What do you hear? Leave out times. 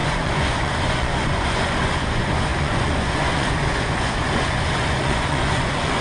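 Motorboat engine running with a steady low drone.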